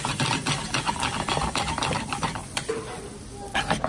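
Metal fork scraping and clicking against a frying pan as spaghetti is stirred and tossed in it, a rapid run of small scrapes that grows busier near the end.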